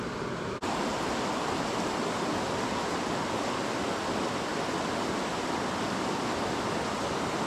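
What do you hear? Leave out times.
Shallow mountain river rushing over rocky riffles and small rapids: a steady, full wash of moving water.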